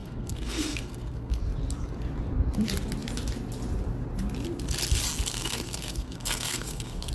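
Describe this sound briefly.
Trading-card pack wrappers torn open and crumpled by hand, in repeated bursts of crinkling with short pauses between as one pack after another is opened.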